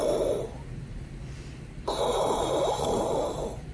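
A man making two heavy, raspy breaths into his microphone, the second one longer, imitating the masked killer's breathing through a gas mask.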